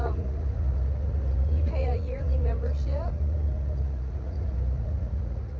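Steady low rumble of a 4x4 vehicle driving along a dirt trail, heard from inside the cab, with brief voices over it near the start and about two to three seconds in.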